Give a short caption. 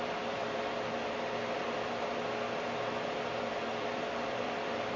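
Steady running hum and fan noise from a vacuum-tube Tektronix 549 oscilloscope, several fixed tones over an even hiss.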